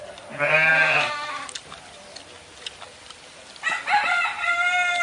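Two calls from farm animals: a short call about half a second in, then a longer rooster crow from about three and a half seconds in, falling in pitch at the end.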